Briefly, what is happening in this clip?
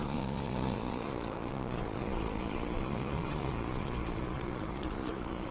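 Wind rumbling on the microphone of a moving bicycle, with motor vehicles passing on the road.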